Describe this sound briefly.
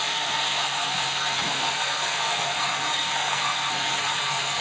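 Large sawmill band saw running steadily with a constant high hiss as it cuts through a red meranti log.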